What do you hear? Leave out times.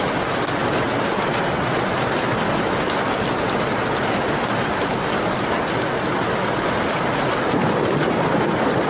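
Steady heavy rain.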